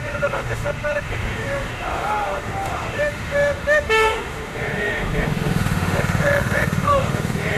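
Several people's voices over a steady low rumble of street traffic, with a vehicle horn tooting briefly about three and a half seconds in.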